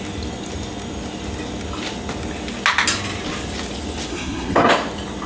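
Dishes clattering: a ceramic sauce bowl being handled and set down, with two sharp clatters about two seconds apart and a smaller knock near the end.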